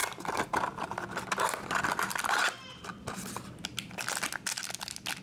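A small cardboard blind box being torn open, then a foil pouch crinkled in the hands, with irregular tearing and rustling. The tearing is densest in the first half, with crinkling after a short lull.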